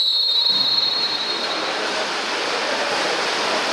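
Water polo referee's whistle: one long, high blast of about two seconds that starts sharply and stops about two seconds in. Under it runs the steady rushing noise of the pool water.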